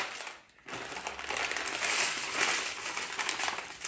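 Thin plastic bags crinkling as small packets of diamond painting drills are pulled out and handled, with a short lull about a second in.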